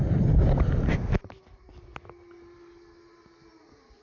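Wind rushing over the microphone of a bass boat running across open water, cut off suddenly about one and a half seconds in. It gives way to a quiet room with a faint steady hum and a few small clicks.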